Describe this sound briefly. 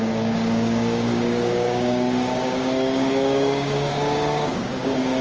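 Superbike engine running hard on a chassis dynamometer, its pitch climbing slowly in long pulls and dropping back at each upshift.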